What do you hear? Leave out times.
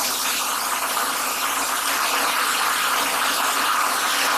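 Steady faint hiss of background room noise.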